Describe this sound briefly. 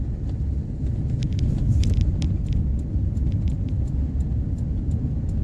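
Car interior road noise while driving slowly on a gravel road: a steady low rumble from the tyres and engine, with frequent small clicks and ticks of loose stones under the tyres.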